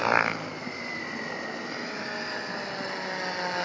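Soxos 700 RC helicopter's rotor blades whirring in an autorotation with the motor switched off, the whine slowly falling in pitch as the rotor speed decays. A brief louder sound comes just after the start.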